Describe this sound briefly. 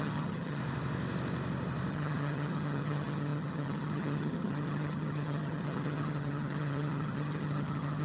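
P-47 Thunderbolt's Pratt & Whitney R-2800 radial engine running steadily on the ground with its propeller turning.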